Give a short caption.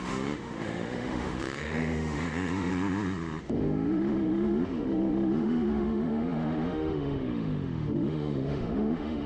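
Yamaha 250 YZF motocross bike engine revving up and falling back again and again as the throttle is opened and closed while riding.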